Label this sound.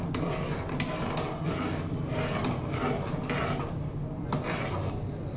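spoon stirring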